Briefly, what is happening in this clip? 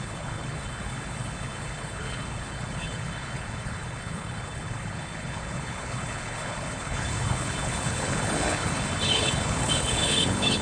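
Motorcycles and cars driving through a flooded road, engines running over a steady wash of noise.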